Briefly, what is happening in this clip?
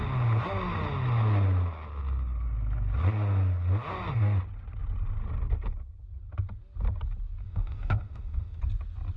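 A shifter kart's 125cc two-stroke engine heard from onboard.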